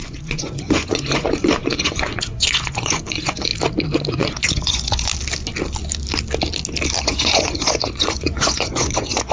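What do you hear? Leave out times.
Close-miked biting and chewing of sauce-coated fried chicken, the crisp coating crunching in dense, quick crackles.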